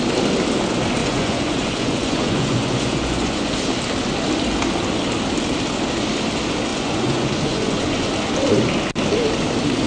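Fountain water splashing: a steady, even hiss, broken off for an instant about eight and a half seconds in.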